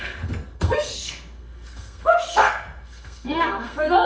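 A dog barking and yipping, three short pitched barks spaced a little over a second apart.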